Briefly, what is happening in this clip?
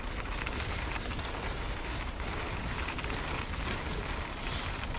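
Wind buffeting an action camera's microphone during a fast mountain-bike descent on a dirt trail, mixed with tyre noise on the loose surface and short knocks and rattles from the bike.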